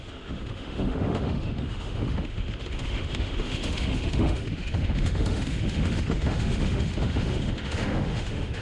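Mountain bike, a Btwin Rockrider ST 540S, riding a forest trail: wind buffets the helmet- or bike-mounted camera microphone while the bike rattles and knocks over bumps. It gets louder about a second in.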